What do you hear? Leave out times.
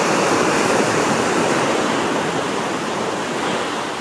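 Small waves breaking and washing up a sandy beach.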